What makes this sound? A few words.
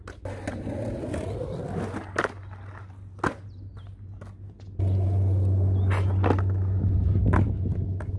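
skateboard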